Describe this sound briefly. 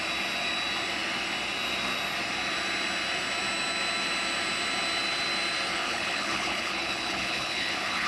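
Electric kitchen hand mixer running at a steady speed with a single beater stirring paint in a small plastic cup, a steady motor whine.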